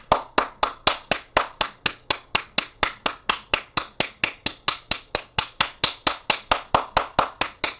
Sound effects > Human sounds and actions
A single person applauding or clapping.